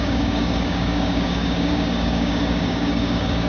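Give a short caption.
A steady mechanical hum holding several constant pitches over a light hiss.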